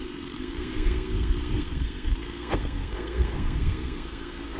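BMW S1000RR inline-four motorcycle engine running at low revs while the bike rolls slowly, with wind rumbling on the helmet microphone. A short rising squeak cuts in a little past halfway.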